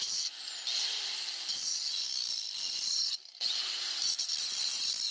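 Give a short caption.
Angle grinder with a cutoff wheel cutting the head off a bolt: a loud, high screech, with the motor's note sagging as the wheel bites and a couple of short breaks.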